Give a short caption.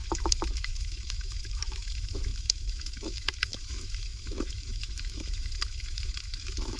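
Water gurgling and sloshing over a steady deep rumble, with scattered sharp clicks throughout.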